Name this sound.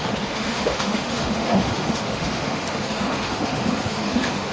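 running water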